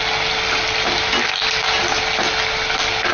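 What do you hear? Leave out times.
Battered pumpkin pakoras deep-frying in hot oil in a kadhai, giving a steady crackling sizzle. A wire-mesh spider skimmer stirs them.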